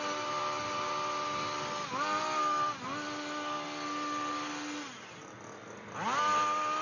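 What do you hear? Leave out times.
Stihl HS 82 T two-stroke petrol hedge trimmer running at high revs as it cuts. The engine is throttled up and down again and again, with short drops toward idle a few times between passes.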